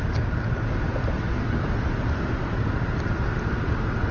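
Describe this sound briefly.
Steady rushing of fast, turbulent river water below a dam.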